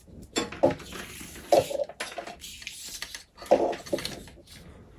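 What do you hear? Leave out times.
Small objects handled on a workbench: a few separate knocks and clatters.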